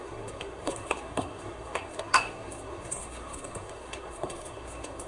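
Metal spoon clinking and scraping against a stainless steel bowl while stirring water into gram flour for a thick batter. The strokes come irregularly, with one louder ringing clink a little past two seconds in.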